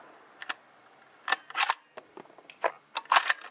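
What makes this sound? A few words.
rifle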